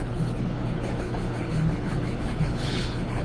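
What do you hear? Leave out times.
Coloured pencil rubbing and scratching on the paper of a colouring book as a picture is shaded in, over a steady low hum.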